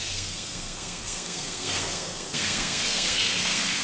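Water spraying from a handheld shower head, a steady hiss that shifts in strength a couple of times and is loudest near the end.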